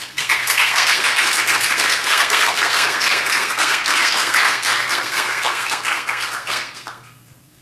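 Church congregation applauding, dense clapping that starts just after the start and dies away about six and a half seconds in.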